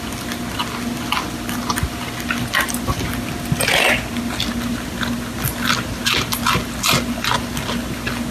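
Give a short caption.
A dog and guinea pigs chewing salad greens: irregular, crisp crunches and bites of lettuce.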